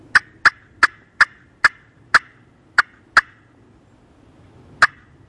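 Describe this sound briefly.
Loud turkey calling: a string of sharp, single clucking notes.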